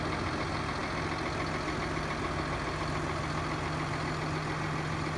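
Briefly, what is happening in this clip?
John Deere 7530 tractor's 6.8-litre six-cylinder diesel engine idling steadily.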